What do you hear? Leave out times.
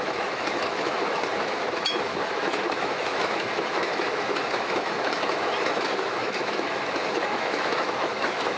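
1883 Hunslet narrow-gauge steam locomotive and its train on the move, heard from the footplate and tender: a steady running noise of wheels on rail with a clickety-clack rattle.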